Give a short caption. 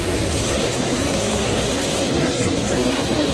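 A Norfolk Southern Triple Crown RoadRailer train, highway trailers riding on rail bogies, rolling steadily past: a continuous rumble and clatter of steel wheels on the rails.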